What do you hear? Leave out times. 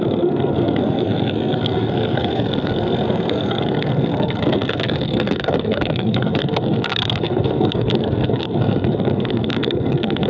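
Steady wind rush over the microphone of a camera riding on a cyclocross bike, with frequent small rattles and knocks from the bike over rough ground.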